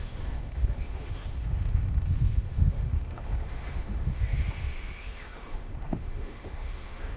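Choppy water slapping against a plastic kayak hull, with wind buffeting the microphone. A high hiss comes and goes over the top.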